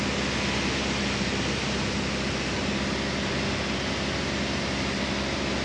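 Steady drone of a small propeller airplane's engine and propeller in flight, heard from inside the cockpit.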